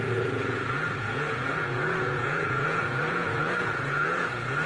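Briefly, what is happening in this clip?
1998 Kawasaki SXi Pro stand-up jet ski's two-stroke engine running at speed, its revs rising and falling as the throttle and hull load change, over the rush of water spray off the hull.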